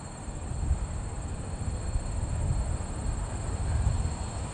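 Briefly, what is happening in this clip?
Layered sound-design drone made to evoke a working factory.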